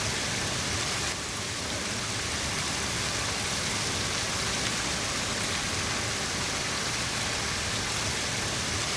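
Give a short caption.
Steady hiss of falling water, even and unbroken.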